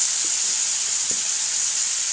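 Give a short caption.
Chicken pieces and garlic sizzling steadily as they fry in a wok, with scattered light taps and scrapes of a wooden spatula stirring and turning them.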